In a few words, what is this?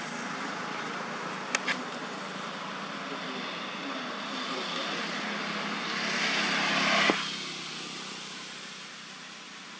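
background noise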